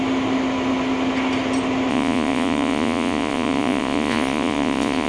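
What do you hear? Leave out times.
Skip loader truck running with a steady machine hum as its hydraulic lifting arms lower a skip bin onto the truck bed.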